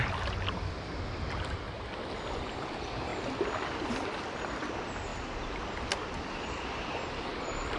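Creek water rushing steadily, the stream running high after heavy rain, with a few sharp clicks at the start and one more about five and a half seconds in.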